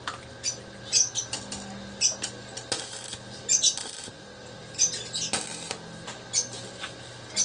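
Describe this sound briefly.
Stick welder tack-welding a steel wire-mesh panel.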